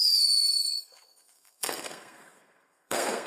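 Fireworks: a loud whistle about a second and a half long, rising briefly and then falling slightly in pitch, followed by two bangs a little over a second apart, each fading away.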